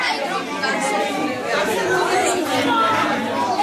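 Indistinct chatter: several voices talking over one another in a room.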